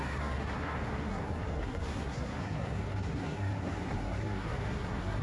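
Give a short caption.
Steady low vehicle engine rumble at idle, under an even wash of city street noise.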